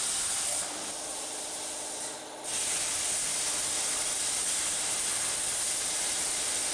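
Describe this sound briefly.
Plasma torch on a portable CNC cutting machine cutting steel plate.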